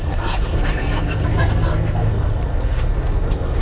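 Steady low rumble inside a moving coach bus, with faint passenger talk over it.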